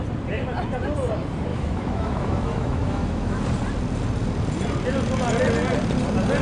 Βασ. Κωνσταντίνου, Ξάνθη, Ελλάδα - Antika Square/ Πλατεία Αντίκα- 13:30
Mild traffic, people passing by, talking.
12 May 2020, 13:30